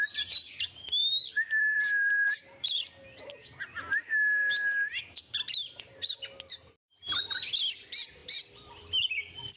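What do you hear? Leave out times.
Oriental magpie-robin (kacer) singing loudly and without pause: a rapid string of sharp, downward-slurred whistles.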